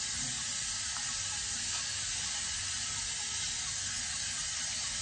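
Handheld shower head spraying water over a small dog's wet coat as it is rinsed: a steady hiss of running water.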